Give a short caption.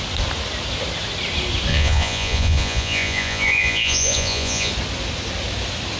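Outdoor park ambience.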